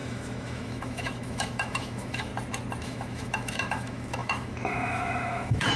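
Light metallic clicks and clinks as pool pump motor parts and hand tools are handled, with a brief grating sound about four and a half seconds in, then one sharp clank, over a low steady hum.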